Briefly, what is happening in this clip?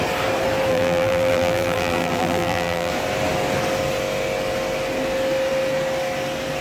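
Hiroma pressure washer running steadily while spraying foam through a foam cannon: a constant hum from the motor and pump under the hiss of the spray.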